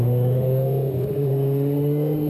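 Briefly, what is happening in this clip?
Honda CBR1100XX Blackbird's inline-four engine running hard at track speed, its revs rising and falling through the corners over steady wind noise.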